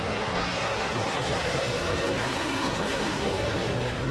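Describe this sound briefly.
Twin-engine Boeing 737 jetliner at takeoff thrust, lifting off and climbing past.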